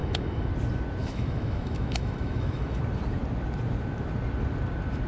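Steady low rumble of distant road traffic, with two sharp clicks: one just under half a second in, the other about two seconds in.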